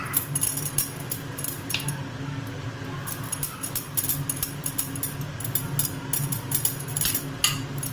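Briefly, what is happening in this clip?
Wooden rolling pin rolling out a sheet of semolina dough on a granite countertop, with frequent light clicks and taps over a steady low hum.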